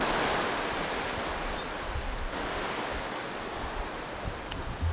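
Steady outdoor rushing noise with low buffets of wind on the microphone, starting abruptly just after the start.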